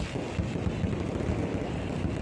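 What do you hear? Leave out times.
Aerial fireworks shells bursting in a dense, continuous barrage of rapid cracks and bangs.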